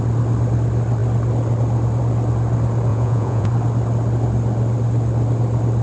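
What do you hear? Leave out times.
A steady low rumbling drone.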